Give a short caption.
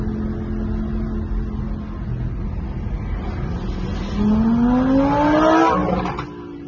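Lamborghini sports-car engine heard from inside a following car: a steady drone.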